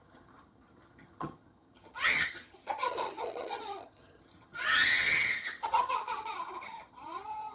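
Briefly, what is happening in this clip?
A toddler and a baby shrieking and laughing at each other in a string of loud, high-pitched bursts with short quiet gaps between.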